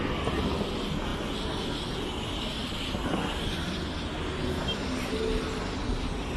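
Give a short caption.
Steady city background noise: a low, even rumble of distant road traffic.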